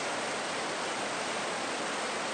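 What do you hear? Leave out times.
Turbulent water of an underground stream rushing steadily down a concrete sewer collector: a loud, unbroken rush.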